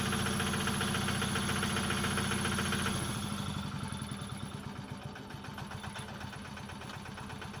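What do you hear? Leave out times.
Ferrari 72S two-wheel walking tractor's engine running steadily.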